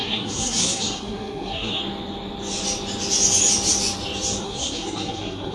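Steady low hum of a running desktop computer, its cooling fans giving a few fixed tones, with faint rustles now and then.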